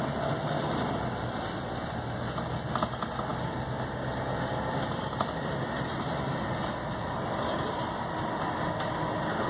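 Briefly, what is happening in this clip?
Volvo B7TL bus's 7.3-litre Euro III diesel engine running steadily, with a few sharp rattles.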